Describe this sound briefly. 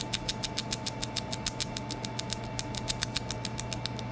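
Laser engraver stippling an airsoft gun's grip: a steady machine and fan hum under rapid, even ticking as the beam works the surface. The pulse frequency is set high enough that the laser is starting to cut rather than mark.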